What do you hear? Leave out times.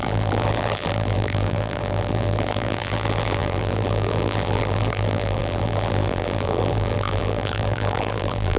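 Laptronix waffle maker cooking batter with the lid shut: a steady hiss with many small crackles, over a constant low electrical hum.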